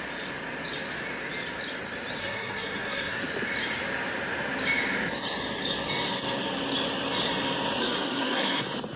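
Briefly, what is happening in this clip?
Motorised LEGO train running on plastic LEGO track: a steady rattle of plastic wheels with a regular clicking as they pass over the track joints, growing louder as the locomotive approaches.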